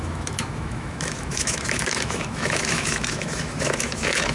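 Charcoal fire crackling in an open kamado grill beneath the fruit: scattered soft crackles and crinkling pops, one a little stronger near the end.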